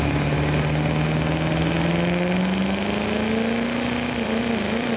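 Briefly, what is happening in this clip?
Chevrolet Silverado's turbocharged Duramax diesel engine under full load pulling a sled.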